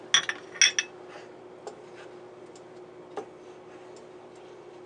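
Wooden spatula stirring a thick, creamy sauce in a metal frying pan, knocking against the pan. A quick cluster of ringing clinks comes about half a second to a second in, followed by a few lighter taps.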